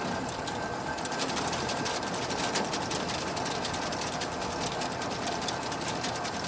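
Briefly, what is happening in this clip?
Supreme 600T truck-mounted feed mixer running, its discharge chain-and-slat conveyor turning with a steady, rapid metallic clatter over the truck's running engine.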